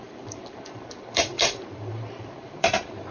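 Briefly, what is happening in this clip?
Three short sharp clicks over quiet room tone.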